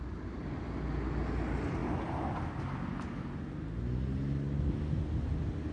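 Road traffic going past: a car's tyre noise swells and fades about a third of the way in, then a vehicle's engine hum rises low and steady through the second half.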